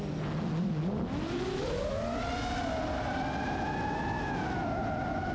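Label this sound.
drone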